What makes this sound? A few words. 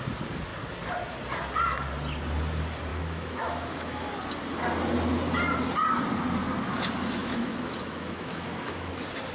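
chicken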